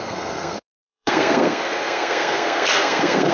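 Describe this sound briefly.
JR KiHa 11 diesel railcar's engine.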